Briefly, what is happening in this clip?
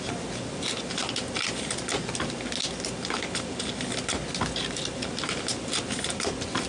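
Trading cards being flipped through and handled: scattered small clicks and taps.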